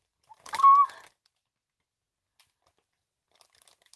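Packaging rustling briefly about a second in, with a short high squeak inside the rustle. A few faint rustles follow near the end.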